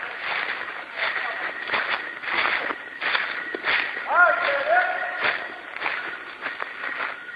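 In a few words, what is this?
man's voice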